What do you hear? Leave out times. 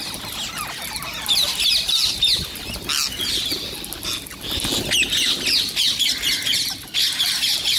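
A large flock of rose-ringed parakeets calling, a dense chatter of shrill screeches and squawks, with wingbeats as birds fly in and out.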